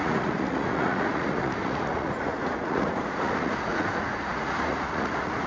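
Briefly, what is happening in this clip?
Steady rushing wind and road noise picked up by a camera mounted on a moving bicycle, riding on a wet path.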